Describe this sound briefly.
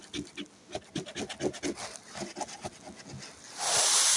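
A coin scraping the coating off a paper lottery scratch card in many short, quick strokes.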